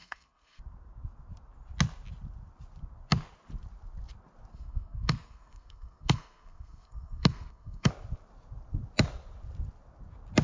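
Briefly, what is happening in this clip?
Wood being chopped with a blade.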